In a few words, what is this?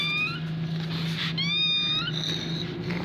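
kitten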